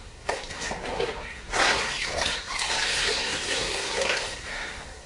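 A wet sponge scrubbing soapy water over a car's painted fender, a soft swishing at first that grows into a louder, steady wet wiping about one and a half seconds in and fades near the end.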